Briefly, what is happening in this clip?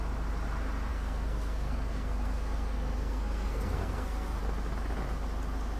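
Steady low hum of a Ford Kuga's engine idling, heard from inside the cabin.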